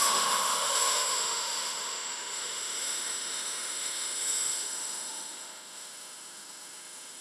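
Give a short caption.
Home-built electric mini moto, its 3 kW RC-plane motor and 120 A speed controller whining as the bike is ridden, the whine rising and falling with speed and distance.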